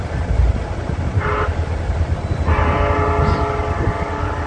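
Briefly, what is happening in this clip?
Approaching train's multi-tone horn blowing the grade-crossing signal.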